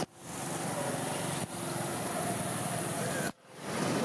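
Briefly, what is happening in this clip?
Steady outdoor background noise, a haze like distant traffic with faint far-off voices.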